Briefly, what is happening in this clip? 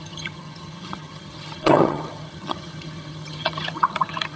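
Knocks and clinks of kitchen utensils and dishes during dough-making.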